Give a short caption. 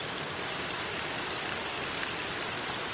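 Steady outdoor forest ambience: an even, rushing hiss like running water or leaves in the wind.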